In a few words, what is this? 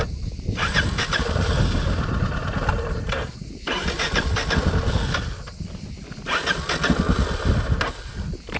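motorcycle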